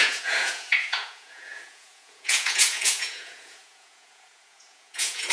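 Plastic pump-spray bottle of hair treatment being pumped in a few short rounds of clicks and hissy spurts, with a pause in between. The bottle is almost empty, so little comes out.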